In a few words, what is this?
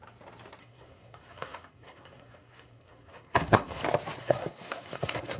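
paper bag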